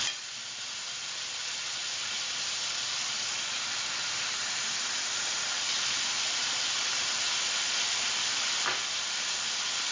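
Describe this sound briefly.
Chicken and liver sizzling in a nonstick wok, a steady frying hiss.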